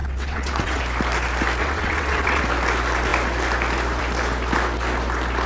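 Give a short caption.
Audience applauding.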